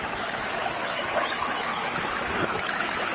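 Water rushing steadily out of perched culvert pipes beneath a small weir on a chalk stream, falling into the scour pool below. The sound cuts off abruptly near the end.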